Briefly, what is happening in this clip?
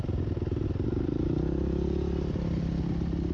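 Motocross motorcycle engines running and revving.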